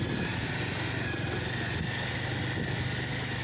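Motorcycle engine running at a steady speed on the move, a constant low hum under an even hiss of road and wind noise, heard from on a moving bike.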